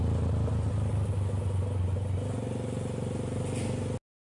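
Motorcycle engine running loudly while riding along the road, cutting off abruptly about four seconds in.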